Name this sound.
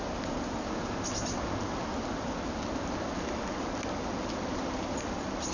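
outdoor ambience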